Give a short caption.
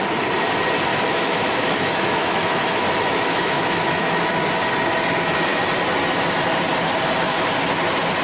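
Bell 206L4 LongRanger helicopter in steady cruise flight, heard from inside the cockpit: a steady whine of several held tones over an even rush of noise that does not change.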